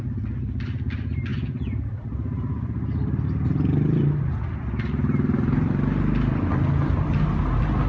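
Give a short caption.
A motor vehicle engine running steadily with a low hum.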